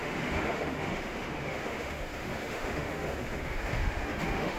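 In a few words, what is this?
wind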